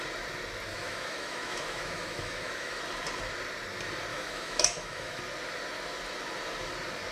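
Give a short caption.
Electric hand mixer running steadily, its beaters working dough in a stainless steel bowl. Three sharp clinks of the beaters striking the bowl.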